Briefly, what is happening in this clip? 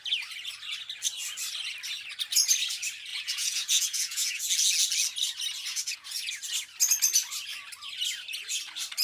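A flock of budgerigars chirping and chattering together, many calls overlapping in a continuous stream with a few brief lulls.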